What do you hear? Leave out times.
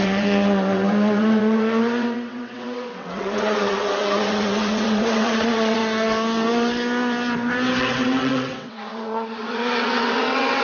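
Honda Civic race car's engine revving hard under full throttle on a hill climb, its pitch climbing through each gear and dropping at each upshift. It comes in several separate passes that break off abruptly.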